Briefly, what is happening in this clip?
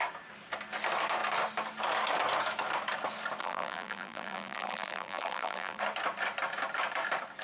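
Metal lamp-base parts being unscrewed and handled on a steel table: continuous scraping, clicking and rattling of the threaded tubes, with a few louder metal knocks.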